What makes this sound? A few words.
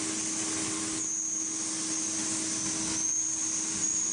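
CNC router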